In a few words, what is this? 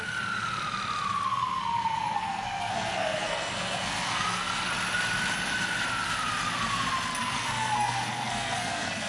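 fire truck siren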